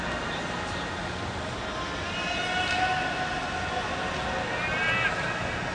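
Steady low rumble of a big ballpark's ambience during practice, with distant voices calling out briefly twice, about halfway through and near the end.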